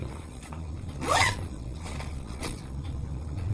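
A zipper on a fabric project bag pulled once, briefly, about a second in, with faint rustling of cloth being handled around it.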